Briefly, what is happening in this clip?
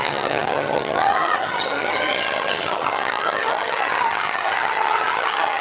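Basketball game in play: a ball bouncing on the hardwood court under a continuous din of many overlapping crowd voices.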